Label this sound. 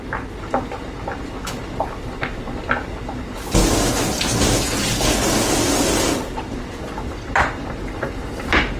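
faucet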